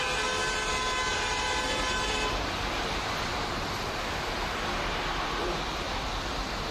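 A vehicle horn blows one steady, held blast of about two and a half seconds, starting and stopping sharply, over the steady noise of highway traffic.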